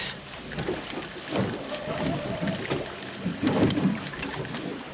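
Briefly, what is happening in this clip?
Water lapping and slapping against the hull of a small boat, with wind rumbling on the microphone, in irregular surges.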